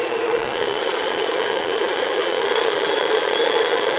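Stand mixer motor running at a steady pitch as the flat beater works stiff almond cookie dough in the bowl, giving the dough a final brief mix.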